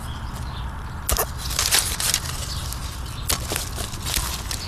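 Bypass secateurs snipping through old hellebore stems at ground level: a sharp snip a little over a second in, another about two seconds later and a third soon after, with small crackles of dry stems and leaf litter between the first two.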